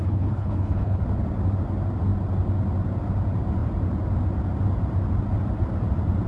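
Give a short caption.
Steady in-cab drone of a Toyota Tacoma's 3.5-litre V6 with tyre and road noise at highway speed.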